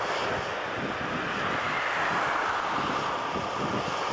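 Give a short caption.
Foden tanker lorry's diesel engine running as the truck manoeuvres at low speed, with wind buffeting the microphone.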